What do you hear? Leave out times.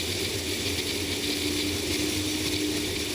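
A 2004 Ford Explorer driving at cruising speed, heard from a camera mounted on its hood: a steady rush of wind and road noise over a low engine hum.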